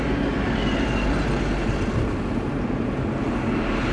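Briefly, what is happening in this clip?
Steady engine and road noise of a moving vehicle, heard on board.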